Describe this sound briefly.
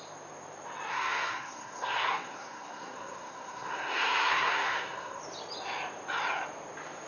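Repeated harsh animal calls.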